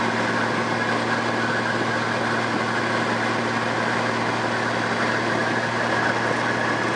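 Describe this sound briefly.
Single-engine light aircraft's engine and propeller droning steadily, heard from inside the cabin.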